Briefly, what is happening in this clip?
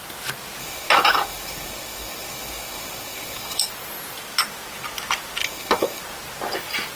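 Scattered small clicks and taps of a metal quartz pocket watch case being handled as it is closed up after a battery change: the back cover pressed shut and the front lid opened.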